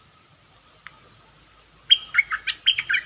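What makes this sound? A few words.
bulbul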